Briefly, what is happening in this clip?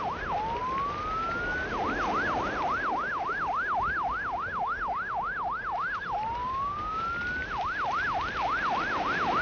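Siren of a bird-scaring siren truck, sounded to drive cormorants off fish ponds.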